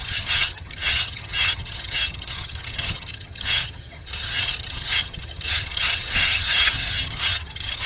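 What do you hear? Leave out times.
Large big-game lever-drag trolling reel being cranked steadily by hand, winding in line.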